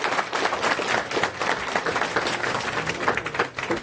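Audience applauding, many hands clapping densely, dying down near the end.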